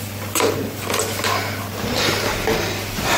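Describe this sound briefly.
Handling noise as a drone remote controller is packed into its case: several light plastic clicks and knocks.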